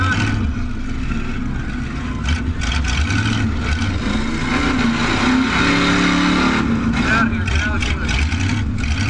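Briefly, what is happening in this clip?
Demolition derby car's engine running loudly and revving as the car drives, heard from on board, with rattling and mechanical noise around it.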